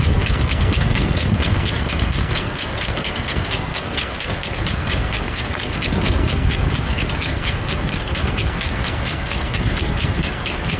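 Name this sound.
clicking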